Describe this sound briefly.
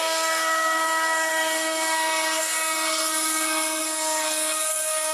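Router on a homemade copy-milling machine running at a steady high speed with a constant whine, its bit cutting into a wooden lure blank.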